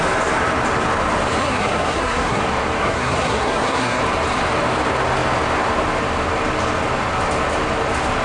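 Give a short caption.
Mitsubishi NexWay high-speed traction elevator travelling down the shaft, heard inside the car: a steady hum with rushing air noise.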